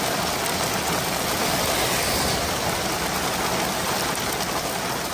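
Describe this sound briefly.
Steady rain falling.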